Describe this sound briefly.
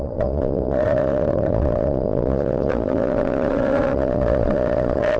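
Porsche 911's flat-six engine running hard on track, heard from inside the cabin.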